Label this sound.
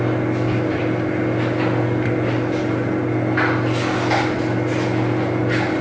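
lock pick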